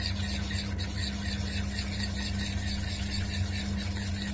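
A metal spoon stirring and scraping against the bottom of a small stainless steel saucepan, working cornflour into cold lemon juice to make a thin paste. A steady low hum runs underneath, and there is a short click near the end.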